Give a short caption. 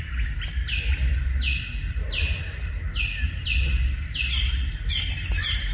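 A bird calling in three runs of quick, repeated notes, each note dropping in pitch, over a steady low rumble.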